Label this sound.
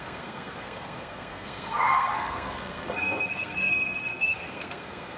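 traffic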